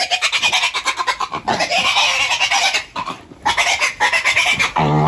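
Piglets squealing and grunting in rapid, harsh pulses as one is being caught, with a few short breaks.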